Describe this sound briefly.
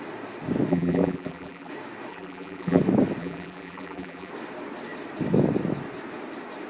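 A thick, mashed mixture of jackfruit and chicken being stirred in an aluminium pan with a steel spoon.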